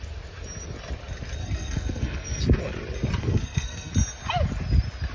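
Bicycles rolling up on a concrete path, with scattered knocks and rattles from the wheels and frames, the loudest a sharp knock about halfway through, over a low rumble.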